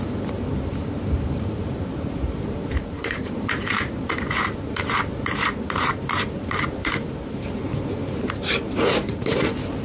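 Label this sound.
watch caseback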